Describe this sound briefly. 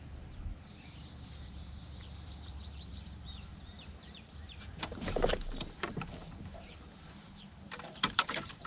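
Bow-mounted electric trolling motor humming steadily.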